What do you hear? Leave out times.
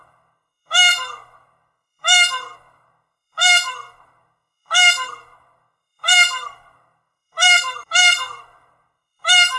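Peacock calling.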